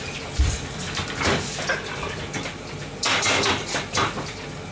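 Kitchen handling noises: a dull thump about half a second in, then a few scattered soft knocks and rustles as someone moves about the kitchen.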